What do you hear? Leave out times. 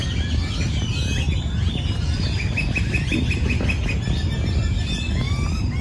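Dense chorus of many birds chirping and calling together in the trees.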